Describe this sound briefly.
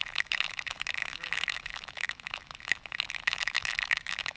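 Heavy spray from the waterfall falling like rain.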